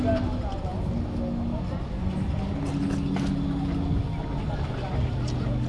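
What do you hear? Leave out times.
Outdoor park ambience: a steady low rumble with distant, indistinct voices.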